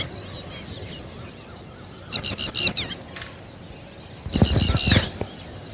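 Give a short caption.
Red-wattled lapwing calling.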